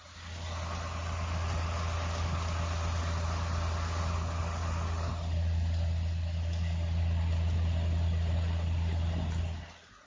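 Vintage Rex Cole hassock fan running, heard close up at the grille: a loud, steady, low motor hum with a rush of air. It swells in about half a second in and drops away suddenly near the end.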